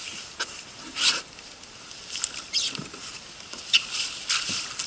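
Dry dead reed stalks crackling and rustling underfoot as a person climbs out of a canoe onto a reed-littered shore, in irregular crunching steps with a couple of dull knocks.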